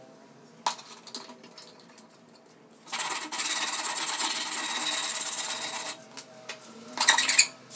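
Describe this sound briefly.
A hand-held abrasive tool scraped rapidly back and forth along a thin wooden strip clamped in a vise, a dense rasping sound.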